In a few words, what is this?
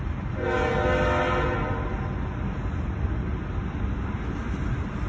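train horn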